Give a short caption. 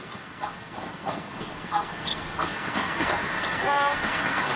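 Railway locomotive and train running sounds.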